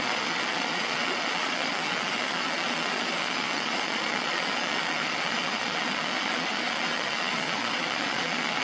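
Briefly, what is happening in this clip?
Untuned CRT televisions' static: a steady, loud hiss.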